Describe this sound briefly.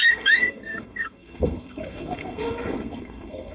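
Puppies yelping and squealing while they feed.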